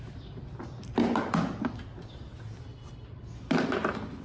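Knocks and clatter of a screwdriver and hands against the plastic under-seat storage box of an electric scooter as its screws are undone, in two short clusters, one just under one and a half seconds in and one about three and a half seconds in, with a few faint clicks between.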